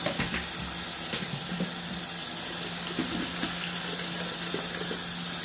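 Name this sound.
water tap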